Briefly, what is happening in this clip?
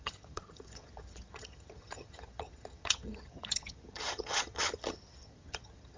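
Close-up mouth sounds of a person eating chicken and rice by hand: chewing, wet lip smacks and crunchy bites, giving many sharp clicks.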